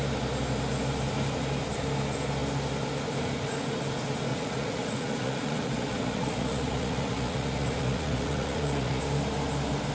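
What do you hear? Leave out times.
Credo BN 12 city bus driving along a street, heard from inside the cabin: a steady low engine drone with road and rolling noise, the engine note stepping up and down a few times.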